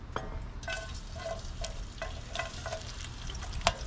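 Chopped onions sizzling in hot oil in a wide metal pot, with a metal spoon scraping and clinking against the pot as they are stirred, about two or three strokes a second, the sharpest one near the end.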